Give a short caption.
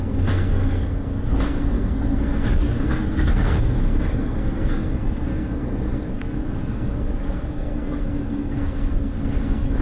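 Mercedes-Benz Citaro diesel city bus idling while stopped, a steady engine hum over a low rumble, with irregular clanks and knocks scattered through it.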